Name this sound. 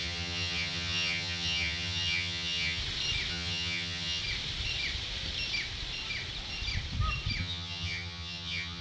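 bird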